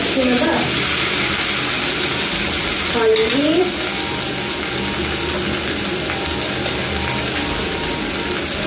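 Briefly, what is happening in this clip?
Onion and spice paste frying in hot oil in a steel pan, with a steady sizzle as it is stirred with a spatula.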